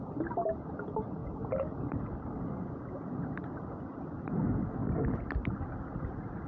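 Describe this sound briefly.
Muffled sound heard through a submerged camera.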